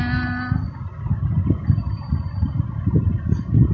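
A white long-haired cat's meow trailing off right at the start, followed by a low, uneven rumble with small knocks close to the microphone.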